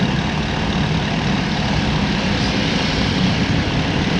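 Steady low rumble of a bike being ridden slowly, dominated by wind buffeting the camera microphone.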